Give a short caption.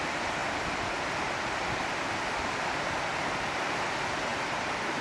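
Waterfall and rocky mountain stream rushing, a steady even noise of falling and tumbling water.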